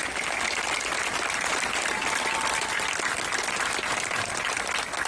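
Large audience applauding, a dense steady clapping that begins to die down near the end.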